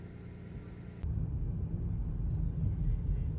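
Steady low rumble of a car driving on a snow- and ice-covered road, heard from inside the cabin, cutting in suddenly about a second in; before that only a quieter steady background hiss.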